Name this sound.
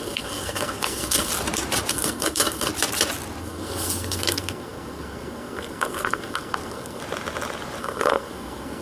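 food pouch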